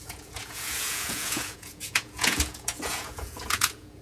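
Plastic housing of a Kodak 5600 Carousel slide projector being handled and turned over on a tabletop. There is a scraping rub, then several clicks and knocks, the last two close together near the end.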